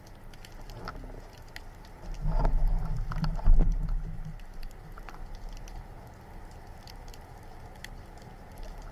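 Underwater sound through a speargun-mounted camera: a steady crackle of faint scattered clicks over a low water rumble, with a louder surge of low water noise and a couple of knocks about two and a half to three and a half seconds in.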